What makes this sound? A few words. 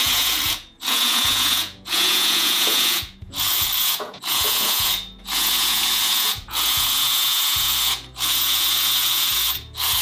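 power tool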